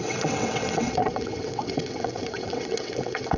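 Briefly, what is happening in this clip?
Scuba diver's regulator breathing underwater: a short hiss with each inhale and a gurgling rush of exhaled bubbles, with long gaps between breaths, over a steady hum.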